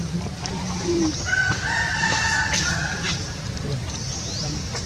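A rooster crowing once, a single held call of nearly two seconds in the middle, faint against a steady high hiss.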